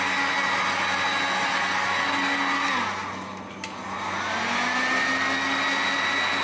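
Electric heat gun's fan motor running with a steady whine. About two and a half seconds in it is switched off and the whine winds down; a click about a second later, and it spins back up with a rising whine to full speed.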